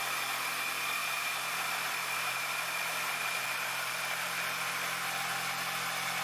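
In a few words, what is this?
jigsaw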